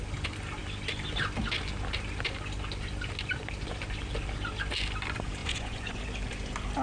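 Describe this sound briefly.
Domestic hens clucking now and then.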